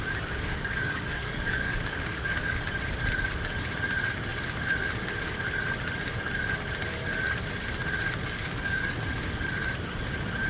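Fishing reel being cranked to retrieve a lure: a steady whirring tone that pulses about twice a second with the turns of the handle, over low wind rumble.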